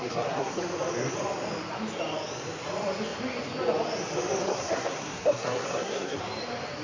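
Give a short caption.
RC model race cars running on the track, their motors whining high and rising and falling in pitch as they speed up and slow down, over the murmur of voices in the hall.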